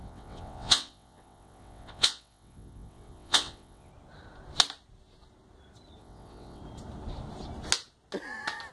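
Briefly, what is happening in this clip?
A Babolat Aero graphite tennis racket being smashed against concrete.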